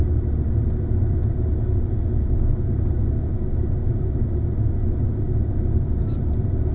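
Car engine idling at a standstill: a steady low rumble.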